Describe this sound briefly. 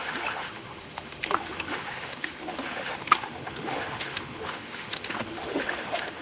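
Kayak paddling.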